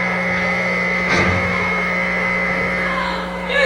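Steady electrical hum and buzz from the stage's amplified sound system, with one soft thump about a second in. A voice starts near the end.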